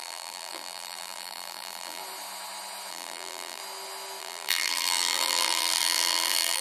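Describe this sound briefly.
Hand-held Minicraft rotary tool running, its motor whining steadily.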